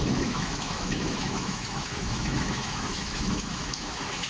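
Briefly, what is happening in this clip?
Rain falling steadily in a thunderstorm.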